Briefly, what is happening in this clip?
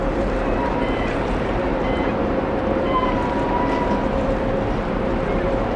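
Steady hum of the passing OOCL Spain, a 24,188 TEU container ship, over water washing and gurgling.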